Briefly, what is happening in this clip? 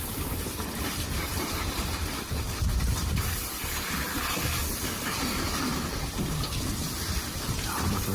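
Garden hose spray nozzle spraying water onto gutted trout on a wooden board: a steady hiss and splatter of water.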